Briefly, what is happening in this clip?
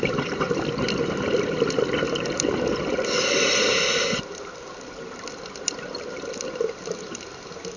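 Scuba regulator breathing underwater.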